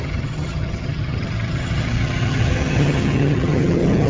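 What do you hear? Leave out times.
Road traffic.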